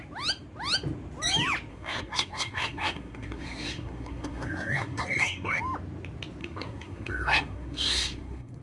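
Indian ringneck parakeets chattering in quick chirps and whistles that sweep up and down in pitch, with one harsher screech near the end.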